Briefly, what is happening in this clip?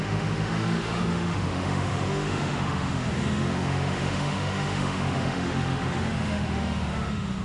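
Kawasaki Brute Force 750 ATV's V-twin engine revving as the quad drives through pond water, its pitch rising and falling several times.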